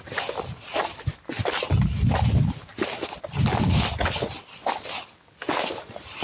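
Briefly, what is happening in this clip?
A hiker's footsteps crunching on a rocky, gravelly mountain trail in an irregular walking rhythm, with a few short low rumbling bursts in between.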